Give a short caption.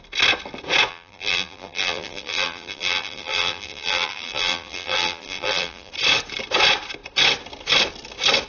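Self-forged hook tool cutting into a jacaranda bowl on a spring pole lathe.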